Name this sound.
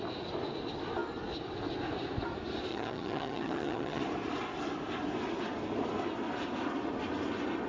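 jet engine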